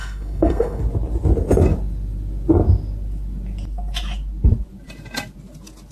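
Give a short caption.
A table knife clinks against a jar and a ceramic plate and scrapes spread across crisp rusks, in irregular sharp clicks and short scrapes.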